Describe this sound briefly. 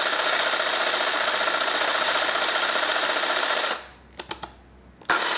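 Hitachi 18-volt cordless jigsaw running with no load, its blade rocking back and forth in orbital mode.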